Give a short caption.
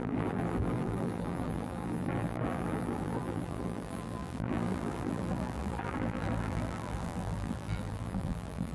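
Aerial fireworks display.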